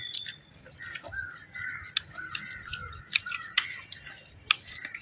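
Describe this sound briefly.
A person chewing fried prawns eaten by hand, with irregular wet mouth clicks and smacks.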